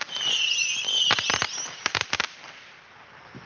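Black Cat Missiles Base 100-shot fireworks cake firing: a shrill whistle sliding slightly downward, and clusters of sharp cracking reports, three groups in quick succession. The sound cuts off suddenly shortly before the end.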